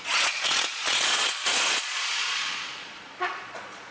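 Milwaukee cordless impact driver hammering bolts into a bracket in four short, loud bursts over about two seconds, followed by a single light click.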